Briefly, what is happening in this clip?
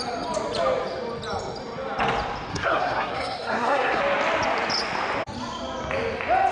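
Game sound in an echoing gymnasium: indistinct voices of players and spectators, with a basketball bouncing on the court.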